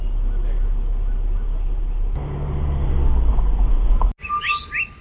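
Low vehicle rumble picked up by a dashcam while driving a dirt track, swelling louder about two and a half seconds in. It cuts off suddenly, and a bird then gives five quick rising chirps.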